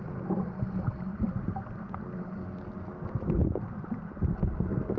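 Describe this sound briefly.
Audio picked up underwater by an action camera: a muffled low rumble with frequent knocks and clicks.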